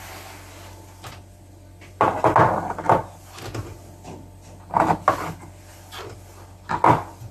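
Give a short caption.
Plastic food containers being handled on a kitchen counter.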